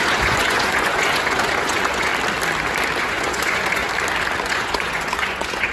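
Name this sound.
applause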